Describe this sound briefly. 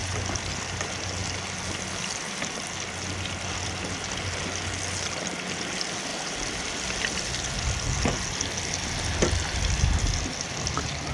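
Hot grease frying French fries and white perch in an outdoor fish cooker, a loud, steady sizzle and bubble from the ice on the fries.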